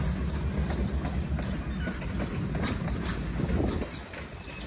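Heavyweight passenger coaches on six-wheel trucks rolling past at low speed: a steady low rumble with irregular clicks of wheels over rail joints. The rumble drops off sharply about four seconds in.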